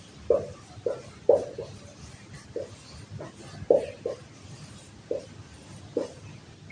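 Marker pen writing on a whiteboard: about ten short, irregularly spaced strokes as a word is written out.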